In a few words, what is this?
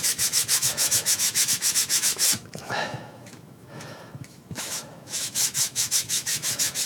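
sandpaper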